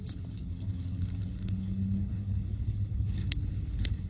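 Pickup truck driving on a dirt road, heard from inside the cab: a steady low rumble of engine and tyres, with a sharp click about three and a half seconds in.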